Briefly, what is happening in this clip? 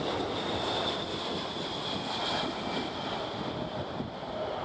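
Boeing 747-400's four turbofan engines on final approach: a steady jet rush with a high whine that slowly falls in pitch and fades as the airliner flares toward touchdown.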